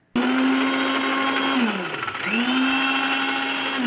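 Electric mixer-grinder blending yogurt, Rooh Afza and nuts into lassi, run in two short bursts: the motor starts abruptly and whines steadily, winds down and stops about two seconds in, then starts again and winds down near the end.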